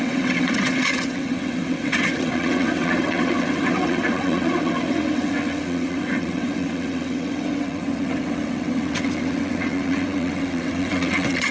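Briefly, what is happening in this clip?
Kobelco SK045 mini excavator's diesel engine running steadily, its pitch dipping slightly now and then as the arm and bucket work. A few sharp knocks or clanks cut through.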